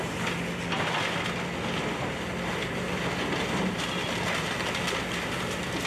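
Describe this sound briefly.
Case excavator's diesel engine running steadily as the machine crunches and breaks up wooden house debris, with a few sharper cracks and knocks of splintering wood.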